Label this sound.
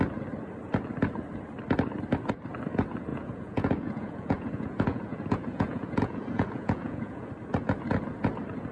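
fireworks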